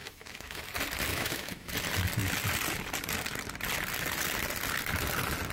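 Thin plastic packaging bag crinkling as it is handled, in irregular rustles with a short pause about one and a half seconds in.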